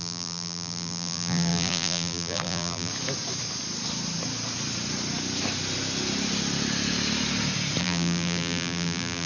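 Steady high-pitched buzzing of insects in dry woodland, with a few crackles of dry leaves being disturbed around one and a half seconds in and again near the end, and a faint low murmur of voices in the background.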